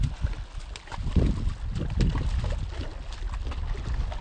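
Seawater sloshing and splashing against breakwater rocks, with wind buffeting the microphone.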